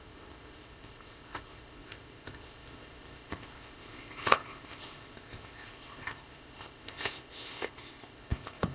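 Cardboard album packaging handled and slid apart as the inner box is drawn out of its outer casing: scattered light rustles and taps, the loudest about halfway through and a few more near the end.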